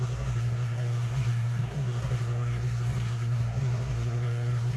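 Yardmax concrete mixer running, its drum turning and tumbling a load of wet concrete, with a steady low hum.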